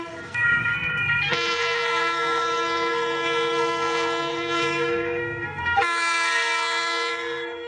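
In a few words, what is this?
train horn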